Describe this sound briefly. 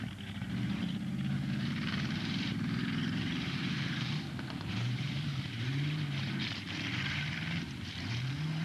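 Demolition derby car engines running and revving, pitch rising and falling again and again.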